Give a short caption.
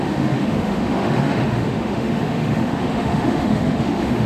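Express train hauled by a WAP-7 electric locomotive passing close by at speed.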